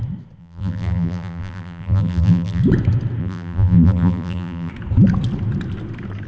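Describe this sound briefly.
Muffled underwater rumble of water moving past a GoPro in its housing as it sinks on a fishing rig. The low churning swells and fades unevenly, with scattered faint clicks.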